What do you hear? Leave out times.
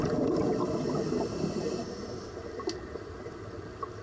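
Scuba breathing heard underwater: long stretches of bubbling exhaust from the regulator as the diver exhales, alternating with shorter, quieter stretches of high hiss as he inhales, a slow breathing cycle of a few breaths.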